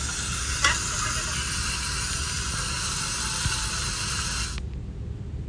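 Thin slices of marinated meat sizzling on a tabletop Korean barbecue grill, with a light click of metal tongs about a second in. The sizzle cuts off suddenly near the end.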